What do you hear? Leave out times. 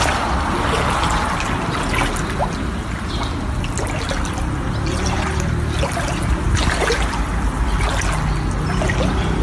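Brown floodwater running and lapping through a flooded street, with scattered small splashes and clicks.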